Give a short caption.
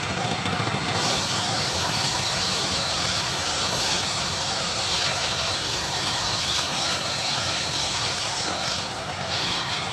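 Single-cylinder stationary diesel engine running steadily with a knocking beat, driving a homemade circular saw.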